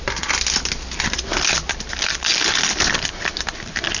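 Yu-Gi-Oh! booster pack's foil wrapper crinkling and crackling as it is handled, in an irregular run of crackles.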